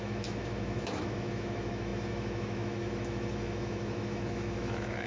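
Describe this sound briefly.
Steady hum of the shop's floral cooler refrigeration running.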